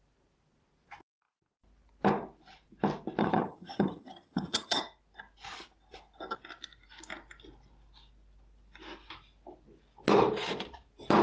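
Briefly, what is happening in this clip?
Small metal tools clicking and scraping on the steel parts of a revolver being dismantled.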